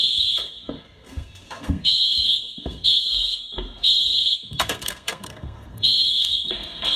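Building fire alarm sounding a loud, high-pitched tone in the temporal-three evacuation pattern: three half-second blasts about a second apart, then a pause, repeating. Low thumps sound underneath, with a quick cluster of clicks and knocks about two-thirds of the way in.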